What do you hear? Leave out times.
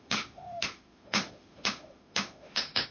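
Hand hammer striking a steel cleaver blade on a steel block anvil, each blow a sharp metallic clink with a high ring.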